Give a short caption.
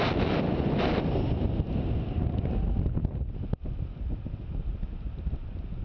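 Wind rushing over an action camera's microphone on a paraglider in flight, a loud buffeting rumble.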